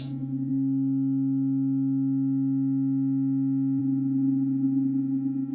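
Subwoofer in the 3D-printed Omyramid enclosure playing a steady sine test tone of about 270 Hz at high level (around 129 dB on the meter), for a loudness measurement. A fainter tone sits about an octave below, with weaker overtones above; the tone starts suddenly and cuts off just before the end.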